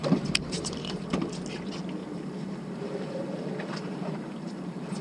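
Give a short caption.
Steady low drone of a fishing boat's engine under wind and water noise.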